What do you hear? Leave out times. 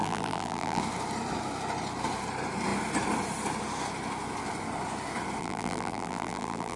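Tractor engine running steadily under load while driving a PTO-driven Yapel DG 140 reaper-binder through standing crop, with the machine's cutting and binding mechanism adding frequent light clicks and rattles.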